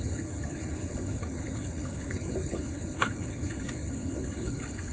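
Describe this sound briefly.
Water trickling and splashing steadily as a dish is rinsed out, with a few light knocks.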